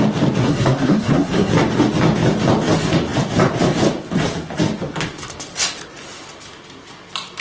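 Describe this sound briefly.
Basenjis play-fighting, growling and scuffling in two long bouts, with a couple of sharp knocks in the pause between them.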